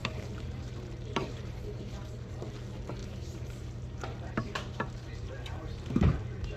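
A wooden spatula stirring a bitter melon, ground beef and egg stir-fry in a coated frying pan, with the food sizzling. Scattered clicks and knocks of the spatula in the pan sit over a steady low hum, and the loudest knock comes about five and a half seconds in.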